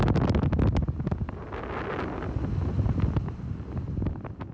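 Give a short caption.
Wind buffeting the microphone in loud gusts, from a car window, over the steady low rumble of a car driving along.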